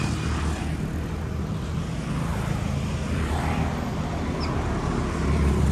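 Motorbike engine droning steadily, with road and traffic noise around it, while riding along a city street; the drone gets louder about five seconds in.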